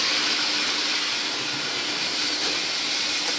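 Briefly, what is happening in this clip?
Steady hiss with a faint low hum: a Hornby OO-gauge model train running around its track under power.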